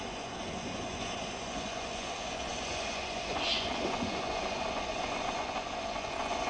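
A 15-inch gauge miniature steam train running: a steady mechanical rumble with no clear beats, and a brief hiss about three and a half seconds in.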